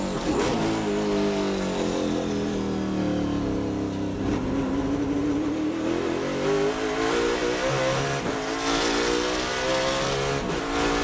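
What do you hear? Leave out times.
Ford Mustang race car's V8 engine heard from inside the cockpit under full race load: the engine note climbs through the gears, lifting off and dropping in pitch for corners several times before pulling hard again.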